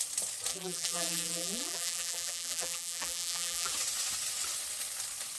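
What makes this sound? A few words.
frying food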